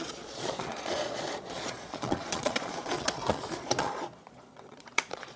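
Kraft-paper plant wrapping rustling and rubbing against a cardboard shipping box as a potted plant is drawn up out of it. It dies down about three and a half seconds in, with one sharp tick near the end.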